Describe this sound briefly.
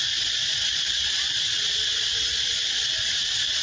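Steady, continuous drone of a chorus of insects, high-pitched and unbroken.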